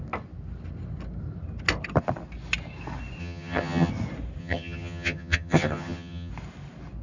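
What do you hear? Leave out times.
Hands working a zip tie around an AC hose under a vehicle frame, rustling.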